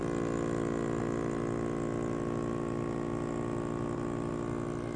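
Electric vacuum pump of a crane-hung vacuum lifter switching on and running at a steady pitch, drawing vacuum under its suction pad on a facade panel. A low steady engine hum from an idling machine runs underneath.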